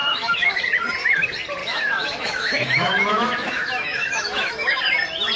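Many songbirds singing at once, mainly white-rumped shamas on the contest hanging posts: a dense tangle of overlapping whistles and chirps.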